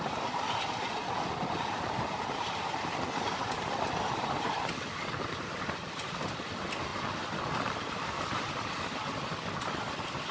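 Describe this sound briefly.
Indian Railways passenger coach running at speed, heard from its open doorway: a steady rush of wind and rumble of wheels on rail, with light clicks.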